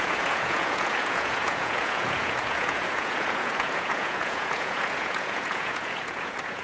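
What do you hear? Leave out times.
Crowd applauding.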